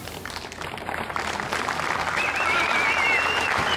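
Audience applause starting up and growing louder, with a high wavering tone rising above it for about a second and a half near the middle.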